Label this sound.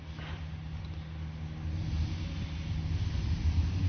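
engine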